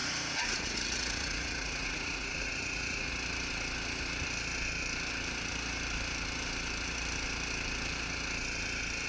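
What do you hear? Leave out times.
Snowblower engine running steadily while the machine throws snow out of its chute.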